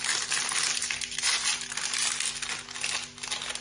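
The plastic wrapper of an Oreo biscuit packet crinkling and crackling in an irregular run as it is handled. A faint steady hum sits underneath.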